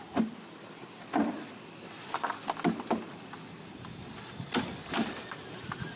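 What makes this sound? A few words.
insect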